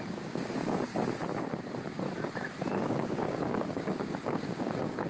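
Small sea waves breaking and washing up a shallow sandy beach, a continuous rush of surf with uneven surges, mixed with wind buffeting the microphone.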